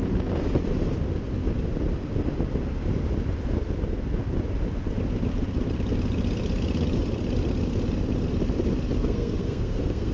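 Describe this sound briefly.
Motorcycle engine running at road speed, with wind rushing over the microphone.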